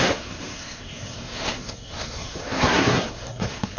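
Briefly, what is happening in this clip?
Black plastic wrapping and a cardboard box being handled and pulled open by hand: plastic rustling and cardboard flaps scraping and tearing, in several short bursts.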